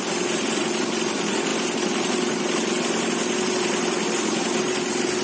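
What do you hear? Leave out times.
A boat's engine running steadily at a constant pitch, with an even hum and no change in speed.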